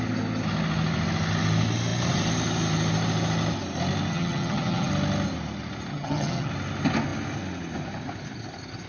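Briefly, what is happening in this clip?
JCB backhoe loader's diesel engine running under load.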